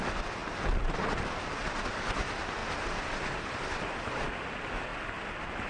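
Heavy wind buffeting on a rider's helmet-camera microphone while galloping a horse cross-country, a steady loud rushing with the strongest blasts right at the start and again about a second in.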